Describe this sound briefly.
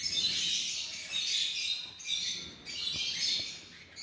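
Gouldian finches chirping and calling in a cage.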